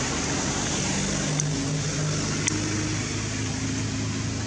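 A steady low motor drone, its hum shifting slightly in pitch over a background hiss, with a couple of faint ticks.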